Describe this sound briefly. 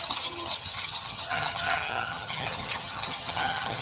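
Wire whisk stirring flour into a beaten egg-and-sugar mixture in a plastic tub: a quick, continuous scraping and ticking of the wires against the plastic.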